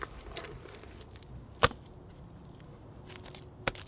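Bare hands slapping and pressing wet clay-and-straw daub onto a wattle wall: a few sharp slaps, the loudest about two seconds in and another near the end, with softer squelching between.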